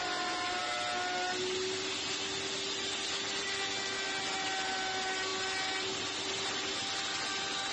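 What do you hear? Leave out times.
Table-mounted router running at speed, its bit cutting a radius into a plywood corner as the piece is fed against it. A steady high motor whine sits over the cutting noise and dips and recovers in pitch a few times as the load on the bit changes.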